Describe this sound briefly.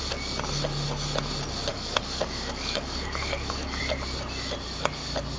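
Stuart Victoria single-cylinder horizontal mill steam engine (a model engine) running with a steady rhythmic mechanical clatter and a few louder clicks, on a boiler whose steam pressure is running low.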